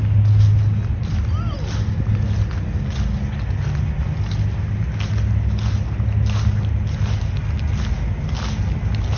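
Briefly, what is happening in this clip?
Footsteps of a person walking.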